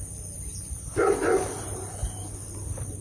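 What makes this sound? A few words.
dog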